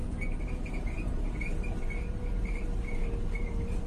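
A Sany mining dump truck driving down a haul-road ramp, heard from inside the cab: a steady low rumble of engine and tyres with a constant hum. A high-pitched squeal keeps cutting in and out the whole time.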